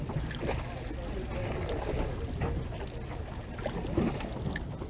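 Steady low rumble of a charter boat, with wind on the microphone and a few scattered clicks and taps.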